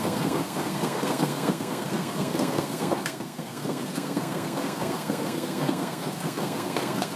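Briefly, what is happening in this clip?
Hail and heavy rain pelting a street.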